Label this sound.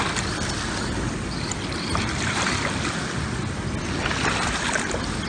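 waves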